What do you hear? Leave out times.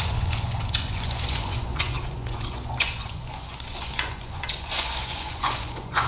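Close-up chewing of crunchy Thai-style sauced chicken feet and green mango, a string of crisp crunches and clicks.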